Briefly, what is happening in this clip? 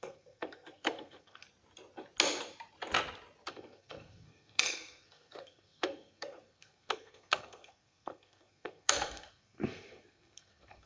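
Cutters snipping through a turntable's wires and metal tabs: an irregular run of clicks and snaps, with a few louder cracks among them.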